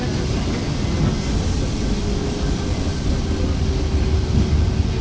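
Vintage electric tram running along street rails, heard from aboard: a steady low rumble of the car and wheels on the track, with a faint steady whine through the middle.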